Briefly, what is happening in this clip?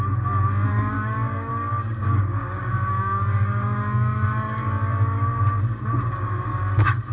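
Subaru WRX STI rally car's turbocharged flat-four engine pulling hard up the hill, its revs climbing and falling again and again as it shifts up through the gears, over a steady drone.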